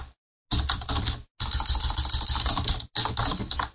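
Typing on a computer keyboard: rapid runs of keystrokes in about four bursts, with short pauses between them.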